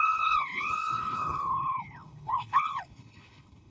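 A young child squeals for about two seconds in one long, high-pitched call that wavers a little, then gives two short squeals. It is a squeal of thrill.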